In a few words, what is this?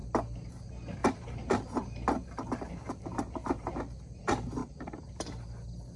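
bamboo chopping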